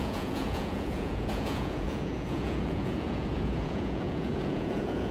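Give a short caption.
New York City subway R142 train running along the platform of an elevated station: a loud steady rumble and clatter of steel wheels on rail.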